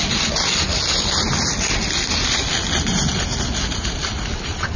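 Footsteps and paws crunching and rustling through dry fallen leaves, an irregular crackle with no steady rhythm.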